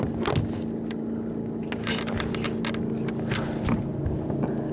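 Motorboat engine idling with a steady low hum, with a couple of sharp knocks and rattles.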